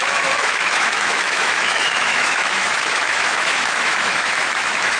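Large arena crowd applauding steadily, a dense wash of clapping.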